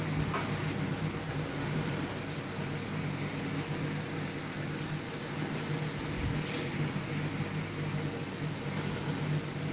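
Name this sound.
machine hum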